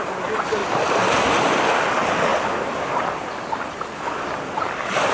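Small waves washing onto a sandy beach, the surf swelling about a second in and again near the end.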